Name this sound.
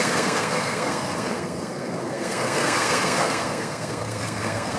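wind and waves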